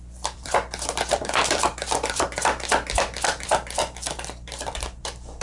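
A tarot deck being shuffled by hand: an irregular run of quick card snaps and taps, several a second, starting about half a second in and thinning out near the end.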